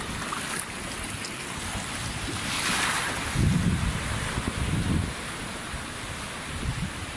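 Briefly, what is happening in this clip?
Shallow sea water surging and foaming over a rocky reef flat.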